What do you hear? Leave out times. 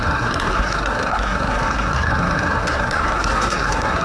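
Two-stage snowblower running as it clears deep snow, with many sharp clicks over its steady engine noise.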